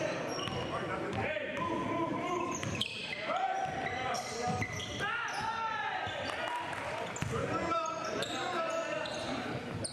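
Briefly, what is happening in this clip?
Live basketball game in a large, echoing gym: a basketball dribbling and bouncing on the hardwood floor, sneakers squeaking, and players' voices calling out throughout.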